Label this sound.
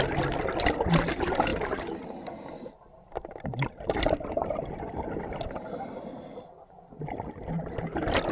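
scuba bubbles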